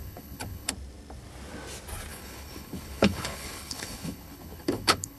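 Plastic clicks from a Mercedes-Benz Sprinter's cab dome-light switch being pressed: a sharp click at the start, then scattered lighter clicks and knocks, several close together near the end.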